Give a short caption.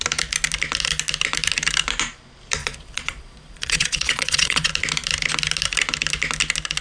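Fast typing on a KBD8X MKII aluminium keyboard with lubed Drop Holy Panda tactile switches and GMK Coral keycaps, in a case with no sound dampening.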